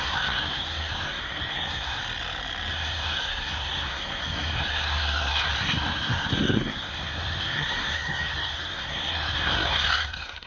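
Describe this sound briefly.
Handheld electric polisher with a soft foam wax pad running against a boat's gelcoat hull.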